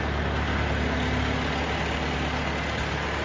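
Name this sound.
tractor engine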